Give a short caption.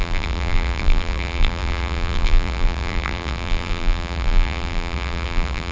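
Specialized FSR Pro mountain bike riding a dirt singletrack, heard from a helmet-mounted GoPro HD: a steady low rumble with scattered light clicks and rattles from the bike and trail.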